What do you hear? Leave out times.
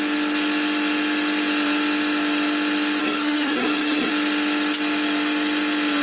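Diesel engine of a knuckleboom log loader running at steady high revs while the loader works.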